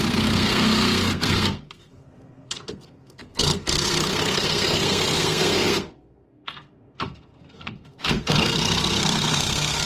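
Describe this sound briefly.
A handheld power tool running bolts in.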